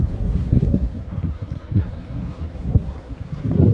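Wind buffeting the camera microphone in uneven low gusts, with walking footsteps on a tarmac lane.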